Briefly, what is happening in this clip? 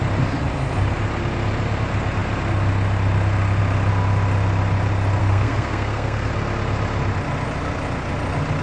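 Case 580 Super L Series 2 loader/backhoe's four-cylinder diesel engine idling steadily.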